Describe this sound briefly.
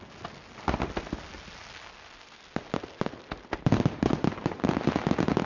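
Fireworks display.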